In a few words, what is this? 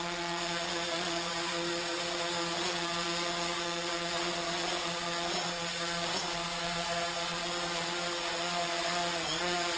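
drone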